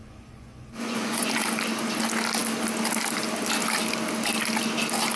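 A hand squishing and tossing raw potato sticks coated in wet gram-flour and flour batter in a bowl. It is a dense run of wet squelches and small clicks that starts about half a second in.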